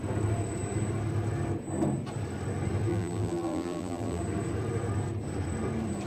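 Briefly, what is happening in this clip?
CNC router's axis motors and ball screws running as the gantry moves a pen over the board.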